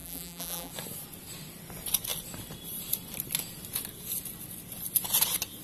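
Hands handling small rolled quilling-paper coils and a glue stick on a sheet: scattered light rustles and small clicks, with a quick run of them near the end.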